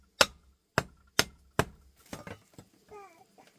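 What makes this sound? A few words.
hammer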